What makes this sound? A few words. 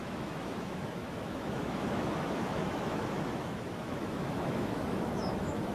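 wind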